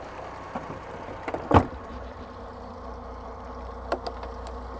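Mercury F200 four-stroke outboard idling steadily. The engine cowling is set down onto it with a loud knock about two seconds in, followed by a few sharp clicks as the cowl latch is worked.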